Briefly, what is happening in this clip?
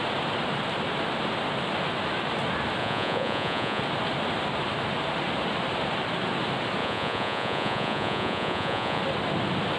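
Steady rain falling on garden plants and a wet paved yard: an even, unbroken hiss.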